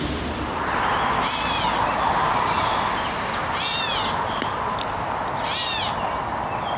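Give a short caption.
Wild birds chirping and calling over a steady outdoor background hiss, with the background changing abruptly a few times.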